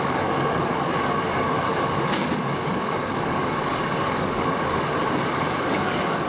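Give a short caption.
Shin-Keisei 8000 series electric train running along the line, heard from the driver's cab.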